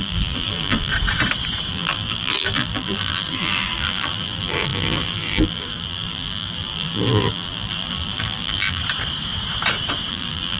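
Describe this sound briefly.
Steady, high-pitched insect chorus throughout. Over it come scattered metallic clicks and taps from hand tools and bolts being worked into a steel motorcycle crash bar.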